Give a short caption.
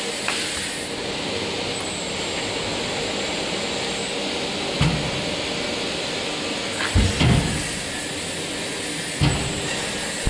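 Hydraulic die cutting press for EVA foam puzzle mats running a cutting cycle: a steady hum from the machine with several clunks and thumps as the shuttle table slides in and out and the press closes.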